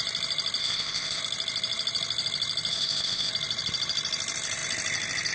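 Small alpha-type hot-air Stirling engine model running, its pistons and flywheel making a fast, even mechanical clatter of many ticks a second, a little quieter near the end.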